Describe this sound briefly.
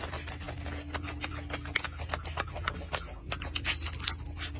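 Golden snub-nosed monkey biting, tearing and chewing crisp lettuce leaves, with a fast, irregular run of crunchy, crackling clicks.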